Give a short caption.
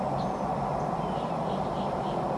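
Steady background rumble with faint, scattered bird chirps throughout.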